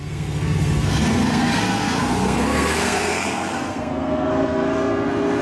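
A vehicle engine revving hard as it accelerates, loud, with its pitch slowly climbing in the second half.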